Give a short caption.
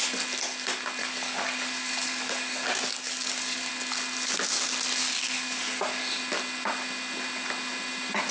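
Plastic wrap on a box of trading-card packs being cut, torn and crinkled, with irregular crackles, rustles and sharp clicks as the box and packs are handled. A steady low hum runs underneath.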